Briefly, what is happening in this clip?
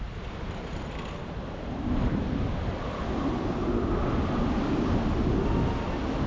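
Wind buffeting the microphone of a bicycle-mounted GoPro while riding, over the steady rumble and hiss of city traffic.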